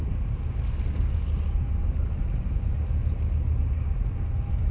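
Steady low rumble of wind buffeting the microphone, over the wash of choppy water.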